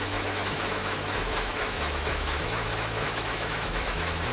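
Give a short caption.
Paper folding machine with its signature delivery running in production: a steady, fast mechanical clatter as sheets are folded and carried through.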